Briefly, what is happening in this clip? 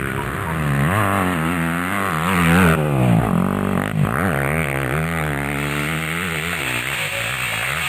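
Motocross dirt bike engine revving hard as it is ridden, its pitch climbing and dropping again and again with the throttle.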